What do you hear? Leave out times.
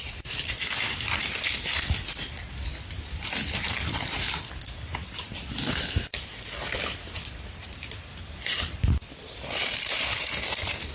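Dry leaf litter and forest-floor debris rustling and crackling in irregular spells, with a few sharper cracks.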